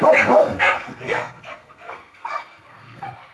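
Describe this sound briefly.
A dog whining and yipping in irregular bursts, with low growling between them.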